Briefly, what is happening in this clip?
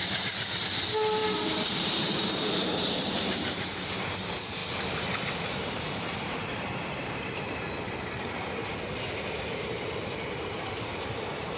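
WDM3A diesel locomotive approaching and passing, its engine rumbling steadily and growing louder.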